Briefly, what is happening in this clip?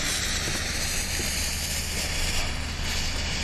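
Weco Domino ground fountain burning.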